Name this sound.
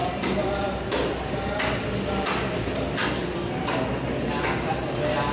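knife chopping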